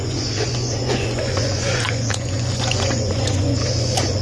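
Insects trilling steadily in the night air over a low steady hum, with a few sharp snaps as crisp butter biscuits are broken apart by hand.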